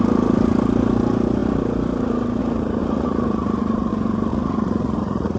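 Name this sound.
motorcycle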